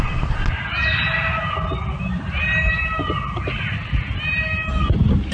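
A run of about four short, pitched, mewing animal calls, one after another, with a few sharp knocks before and after them.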